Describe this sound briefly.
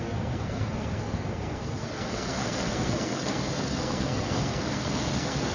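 A passing ship's engine drones low and steady under the rushing hiss of water along its hull.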